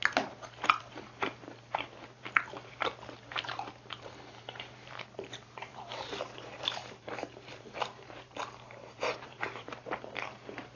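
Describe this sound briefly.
Crispy fried chicken bites and cheese balls being bitten and chewed close to the microphone: many short, irregular crunches.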